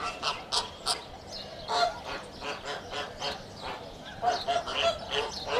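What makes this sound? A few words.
flamingo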